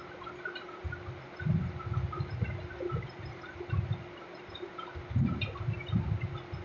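Kitchen knife sawing the crusts off bread slices on a plastic chopping board: a run of irregular, dull low thuds and rubs as the blade works against the board. A faint steady hum sits underneath.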